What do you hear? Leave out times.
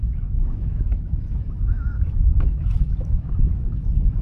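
Wind buffeting the microphone on a kayak, a steady low rumble, with a few light knocks and clicks from handling gear on the boat.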